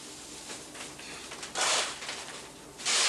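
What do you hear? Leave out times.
A metal scoop digging into crushed ice, four short crunching scrapes.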